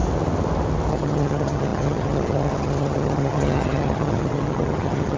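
Steady low rumbling outdoor noise, with a couple of faint clicks.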